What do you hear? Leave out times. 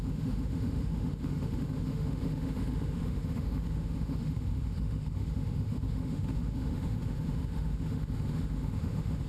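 Dirt modified race car's V8 engine running steadily at low revs, heard from inside the open cockpit.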